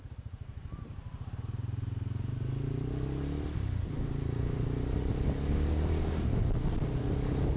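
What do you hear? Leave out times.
Motorcycle engine and wind buffeting a helmet-mounted microphone while riding.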